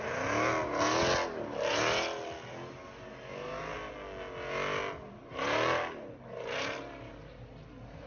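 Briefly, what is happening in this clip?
Car engine revving hard, its pitch climbing and dropping over and over as the car spins donuts in a smoky burnout.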